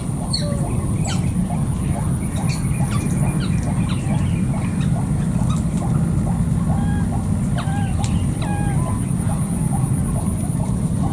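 Outdoor wetland ambience: many short chirping animal calls repeating over a steady low rumble, with a thin, steady high-pitched whine above.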